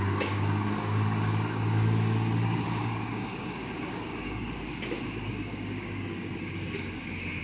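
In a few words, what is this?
vehicle engine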